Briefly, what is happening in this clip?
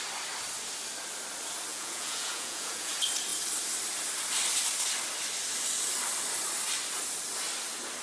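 Engine lathe turning a steel shaft with coolant pouring onto the cut.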